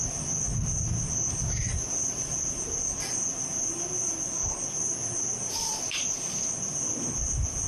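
A cricket's steady, high-pitched trill, with a few soft thumps and brief clicks.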